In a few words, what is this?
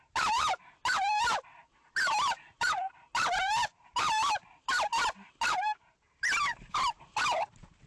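dog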